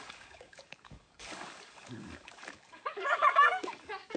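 Water splashing and sloshing as a bucket is scooped and poured in a shallow pond, then a goat bleats loudly about three and a half seconds in.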